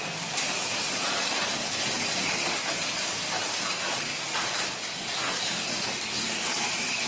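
Slot cars racing on a wooden track with copper rails: a steady whirring hiss of their small electric motors and pickups running on the rails, with a few sharp clicks.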